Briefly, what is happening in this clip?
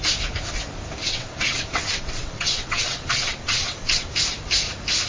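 A kitten sucking on a finger.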